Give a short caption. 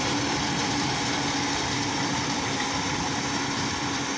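John Deere W70 combine harvester running as it harvests paddy rice.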